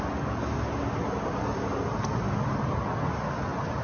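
Motor vehicle engine running steadily with road and traffic noise, with no change in level.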